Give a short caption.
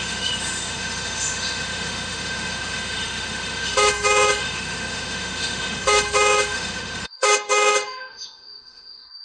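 Car engine running.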